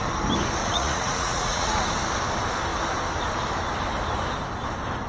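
Wind buffeting the microphone, over the faint, steady high whine of a Walkera QR Y100 hexacopter's small electric motors flying overhead, which fades about five seconds in.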